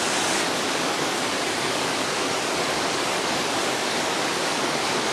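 Waterfall pouring over rocks into a pool: a loud, steady rush of falling water.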